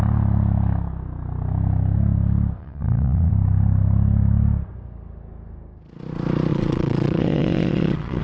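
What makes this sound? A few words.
dirt bike engine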